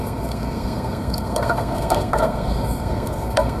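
A few small plastic clicks and rattles as the MAP sensor's electrical connector is worked and unclipped by hand, over a low steady hum. The sharpest click comes near the end.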